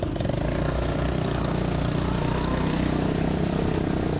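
ATV engine running steadily while riding, a continuous low drone.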